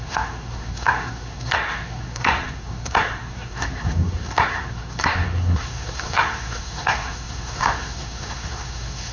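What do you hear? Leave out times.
Chef's knife chopping bell pepper on a wooden cutting board.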